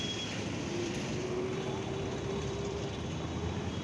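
Dense city street traffic: buses running past close by, with a steady engine rumble and a faint tone that rises slowly through the middle.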